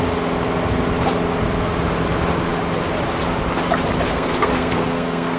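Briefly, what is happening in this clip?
Boat engine droning steadily, over an even rush of wind and moving water.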